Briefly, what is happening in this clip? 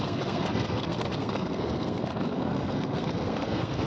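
Steady wind rush buffeting the microphone, over the running engine and tyre noise of a vehicle travelling along a highway.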